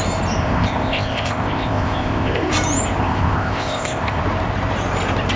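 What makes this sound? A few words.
birds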